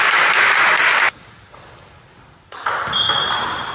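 Table tennis ball clicking off bats and table against loud hall noise. It cuts off suddenly about a second in, and after a moment of silence quieter hall sounds return.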